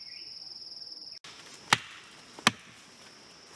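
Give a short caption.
Insects drone steadily on one high pitch.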